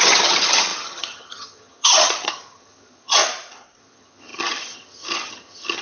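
Corn tortilla chips being bitten and chewed. There are two loud crunching bites about a second and a half apart, then a steady run of softer chewing crunches.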